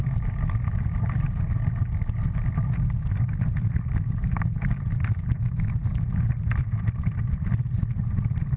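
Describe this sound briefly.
Steady low rumble of a vehicle ridden fast along a leaf-covered dirt trail, with a few sharp knocks from bumps in the track.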